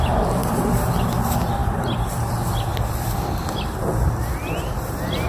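Outdoor ambience: a steady low rumble with faint small-bird chirps scattered throughout, and two short rising whistles about four and a half seconds in.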